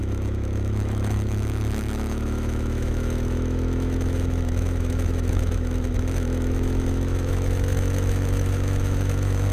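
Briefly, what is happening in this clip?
BMW F800ST's parallel-twin engine running through a Blue Flame twin-port exhaust with both baffles in, as the bike rides and accelerates through town.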